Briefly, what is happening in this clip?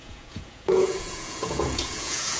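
Two clattering knocks of cookware being handled.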